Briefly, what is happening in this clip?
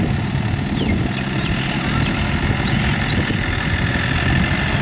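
Yanmar tractor's diesel engine running steadily under load as the tractor churns on steel cage wheels through thick paddy mud, puddling the field.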